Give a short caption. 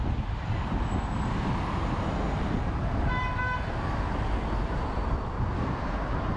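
Steady road-traffic noise from passing cars.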